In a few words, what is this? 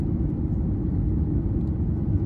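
airliner engine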